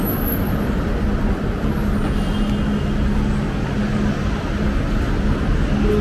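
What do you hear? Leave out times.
Steady low rumble of city traffic.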